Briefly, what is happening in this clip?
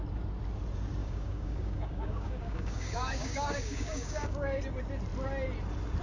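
Steady low rumble of a boat's idling outboard motors mixed with wind on the microphone and water around the hull, with a few short shouts from the crew.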